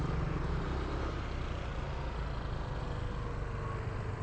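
Steady engine and road noise of a vehicle driving along a street in traffic.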